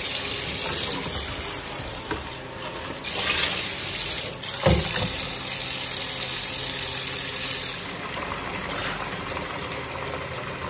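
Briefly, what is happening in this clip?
Kitchen tap running into and over a plastic basin in a stainless steel sink, as the basin is rinsed.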